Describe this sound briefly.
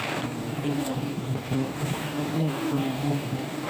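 Wasps buzzing in a steady, wavering drone around their nest. Scattered knocks and rustles of brush and handling close to the microphone come through it.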